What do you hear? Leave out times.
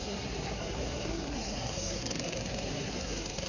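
Go-kart engine running hard, heard from on board the kart as it laps the track.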